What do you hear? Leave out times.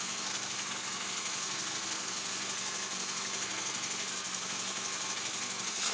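Honda CB400D Super Hawk III's parallel-twin engine running through a nearly straight-piped exhaust.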